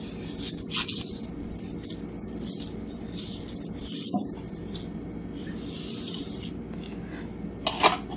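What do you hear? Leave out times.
A shiny blue toy slinky being stretched and handled, its coils clicking and rustling against each other in irregular bursts.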